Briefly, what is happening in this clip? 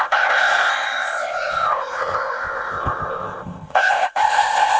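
Roosters crowing, one crow after another.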